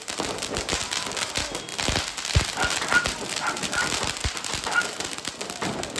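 Ground spark-fountain firework spraying sparks: a steady hiss full of rapid crackling pops. A few short high squeaks sound over it in the middle.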